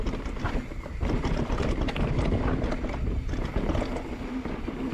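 Mountain bike riding down a dry dirt trail: the tyres rumble and crunch over dirt and stones, with a steady run of sharp rattles and knocks from the bike over the bumps.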